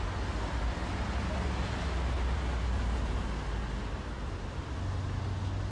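Steady outdoor street noise: a low rumble with a hiss over it, typical of traffic, cutting out for an instant near the end.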